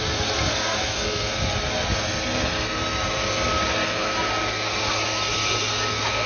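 Wind buffeting a phone's microphone: a steady rushing noise with an uneven low rumble. A faint steady high whine runs underneath.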